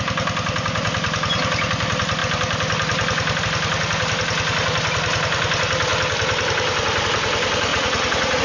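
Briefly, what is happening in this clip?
Quick G1000 two-wheel hand tractor's single-cylinder diesel engine running steadily under load as it tills a flooded rice paddy, with a fast even chugging.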